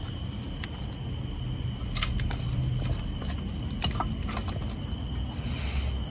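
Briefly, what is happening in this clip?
A few sharp metallic clicks and scrapes over a steady low rumble, as a bare crankshaft in a stripped LS engine block is worked by hand. It is still stiff and hard to turn, which the owner puts down to spun cam bearings.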